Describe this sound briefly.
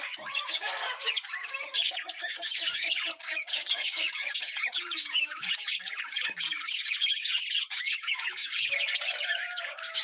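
Aviary flock of small parrots, budgerigars among them, chattering and squawking in a dense, rapid stream.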